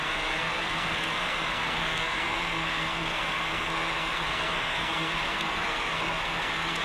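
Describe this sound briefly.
Loud, steady hiss with a constant low hum, the audio of an analog FPV video link received from a Gaui 500X-S helicopter.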